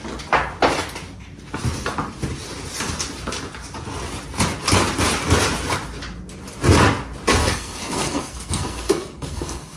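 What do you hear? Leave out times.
A large cardboard shipping carton being handled and cut open: scraping, rustling and creaking of cardboard.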